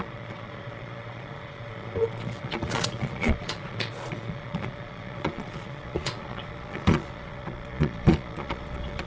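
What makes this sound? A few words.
door latch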